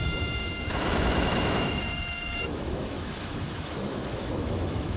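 Thunderstorm effect: steady rain hiss over low rumbling thunder. A thin high whine sits over it and cuts off abruptly about two and a half seconds in.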